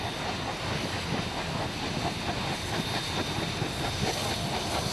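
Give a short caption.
Royal Hudson 4-6-4 steam locomotive No. 2860 sounding its steam whistle.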